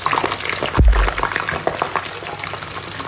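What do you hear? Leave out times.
Thin potato slices frying in hot oil in a frying pan.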